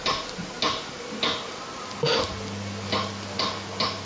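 A child's small wooden mallet tapping lightly, about six sharp knocks at uneven half-second intervals, the fourth the loudest. A faint steady low hum starts about halfway through.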